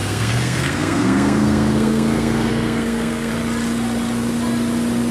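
An engine-like hum rises in pitch over the first second or so, holds steady, and cuts off abruptly near the end, over a steady rolling rattle such as plastic ride-on toy wheels make on a hard floor.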